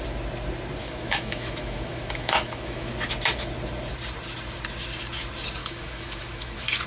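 Small cosmetic packaging being handled, a blush duo compact and its box: three sharp clicks about a second apart, then faint rustling and a few lighter clicks near the end.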